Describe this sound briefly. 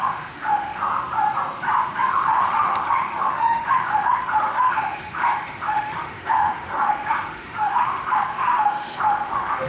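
Many small dogs barking and yapping together almost without pause, a dense overlapping chorus that dips briefly a few times.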